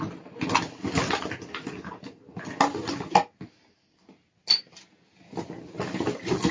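Empty cosmetic packaging, cardboard boxes and bottles, being rummaged through and handled: irregular rustling and light knocks, with one short sharp click about two-thirds of the way in.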